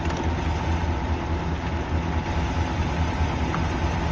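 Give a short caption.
Pickup truck engine idling steadily, with a few light clicks and rattles as a tie-down strap is fastened on the hood.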